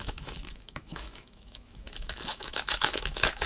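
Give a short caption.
Stack of Topps Gallery baseball cards being flipped through by gloved hands.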